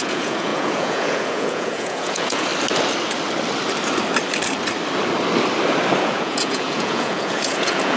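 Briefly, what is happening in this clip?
Dry twigs snapping and clicking as kindling is broken and packed into a small wood-burning camp stove, over a steady rush of wind.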